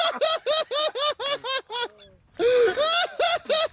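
High-pitched, rapid laughter: a quick run of 'ha' syllables, about eight a second, breaking off briefly about two seconds in and then starting again.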